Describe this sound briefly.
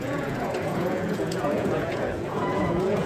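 People's voices talking in a street, overlapping indistinct conversation.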